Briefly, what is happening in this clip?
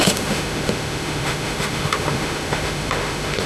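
Handling noises of white card and paper on a cutting mat: scattered light taps and rustles, with a marker pen scratching on card. The sounds are faint between the taps.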